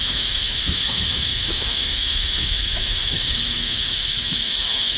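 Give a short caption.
A steady high-pitched insect chorus buzzing without a break.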